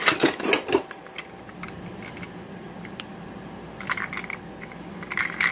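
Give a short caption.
Small plastic toy figures and a toy car clicking and clacking as they are handled, picked up and set down: a few quick clusters of sharp clicks.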